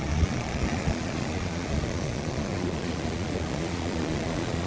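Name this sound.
ocean waves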